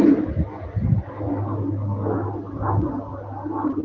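A person's slow exhale during a qigong breathing movement, faint and breathy, over a steady low hum that stops about three seconds in.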